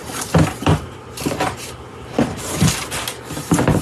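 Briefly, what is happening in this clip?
Books and packaging being handled while the next book is fetched from a box: a string of short, irregular knocks and rustles.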